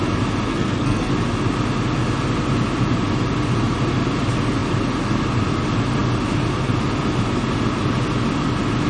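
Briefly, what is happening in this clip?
Diesel multiple unit idling while standing still, heard from inside the passenger compartment: a steady, even low engine hum that does not change.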